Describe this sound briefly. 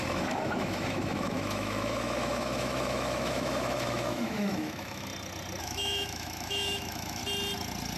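JCB backhoe loader's diesel engine running and revving up and down as the machine works.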